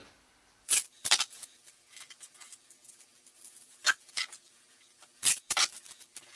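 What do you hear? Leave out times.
Grey duct tape being pulled off the roll and torn in a series of short, sharp rasping bursts.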